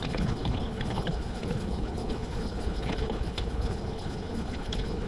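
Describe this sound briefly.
Steady electrical hum and hiss, with scattered clicks of computer keyboard keys being typed.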